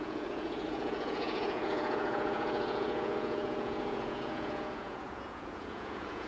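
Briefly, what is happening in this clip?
Diesel locomotive 4903 approaching in the distance with a train of carriages.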